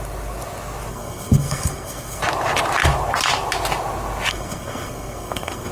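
Light clicks and taps of plastic and wooden utensils handled on a tabletop, with a short burst of crackling and sharp clicks about two and a half to three and a half seconds in, as a thin plastic candy mold tray is handled.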